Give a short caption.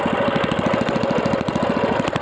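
Small engine of a wooden fishing boat running steadily under way, a fast, even pulse of firing strokes.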